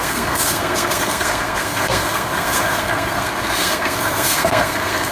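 Wheeled plastic shopping basket being handled and pulled, giving two sharp plastic clacks about two and a half seconds apart, the second louder, over a steady low background hum.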